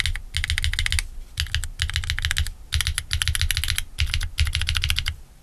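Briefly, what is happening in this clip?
Fast typing on SWK linear mechanical switches (F3, V Black, Neon, Yin) in a Geon Frog Mini keyboard with an aluminium plate, no foam and ABS doubleshot keycaps.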